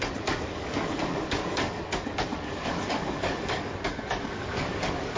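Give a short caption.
Freight train rolling past slowly, its wheels clacking over rail joints in a dense, irregular stream of clicks and knocks over a steady rumble.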